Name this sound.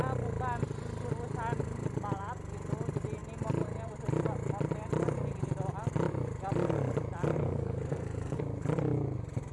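motorcycle engine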